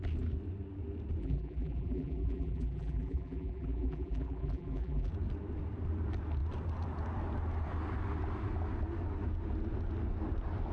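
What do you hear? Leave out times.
Steady low wind rumble on an action camera's microphone as it moves with a bicycle.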